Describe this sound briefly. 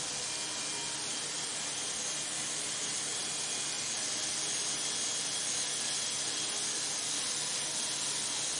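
Corded electric hair clippers buzzing steadily as they cut short hair on the back and side of the head.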